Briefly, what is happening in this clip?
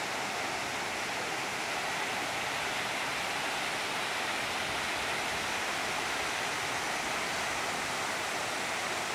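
Steady rush of several thin waterfalls spilling over a rock ledge into a lake, an even hiss of falling water that does not change.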